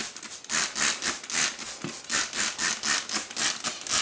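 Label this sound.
spray bottle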